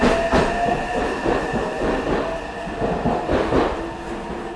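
Meitetsu 9500 series electric train running, heard from inside the passenger car: wheels clacking over rail joints with a steady whine underneath. It gets quieter toward the end as the train slows.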